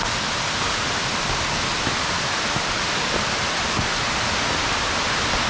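Steady rushing of falling water from a waterfall, an even hiss with no change, with a couple of soft footsteps on the dirt trail about half a second and three and a half seconds in.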